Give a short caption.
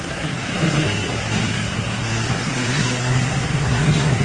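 Car engine and tyre noise heard from inside the cabin while driving slowly along a rough mountain road.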